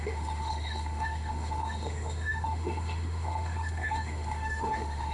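Water gushing and splashing out of a freshly drilled borewell, over a steady low machine hum.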